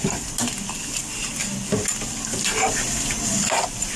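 Metal spoon stirring shrimp in a stainless steel pot, giving a few light, scattered clicks as it knocks against the pot.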